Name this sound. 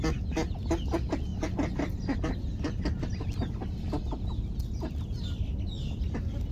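chickens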